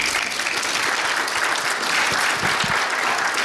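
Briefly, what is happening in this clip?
A congregation applauding.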